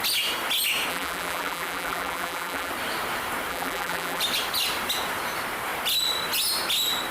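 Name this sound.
myna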